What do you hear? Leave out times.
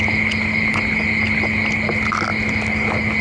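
Crickets chirping in a steady, loud chorus at night.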